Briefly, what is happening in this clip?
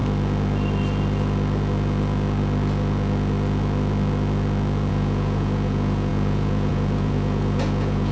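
A steady low hum at constant loudness, with a few faint clicks.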